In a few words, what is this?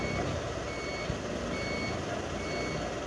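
reversing alarm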